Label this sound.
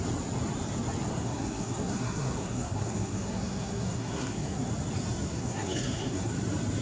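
motor vehicle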